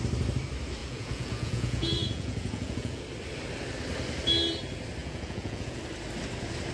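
Street traffic: a steady engine rumble with two short vehicle horn toots, one about two seconds in and another about four and a half seconds in.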